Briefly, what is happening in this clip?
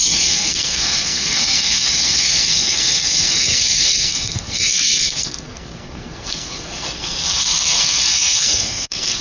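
Fine dry play sand hissing as a plastic toy shovel scrapes, scoops and sprinkles it in a plastic tray, with a few light clicks.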